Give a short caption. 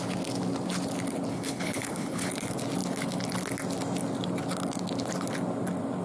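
Cat crunching and chewing a raw day-old chick, its small bones giving irregular crackly snaps.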